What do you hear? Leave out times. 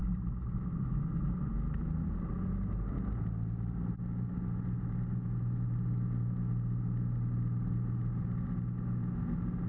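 Cessna 182's six-cylinder piston engine and propeller running steadily, heard inside the cabin.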